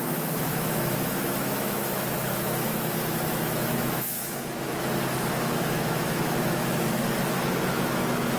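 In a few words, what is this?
diesel train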